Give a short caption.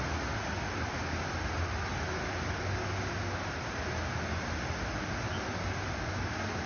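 Artificial rock waterfall cascading in several tiers into a pool: a steady, unbroken rush of falling water.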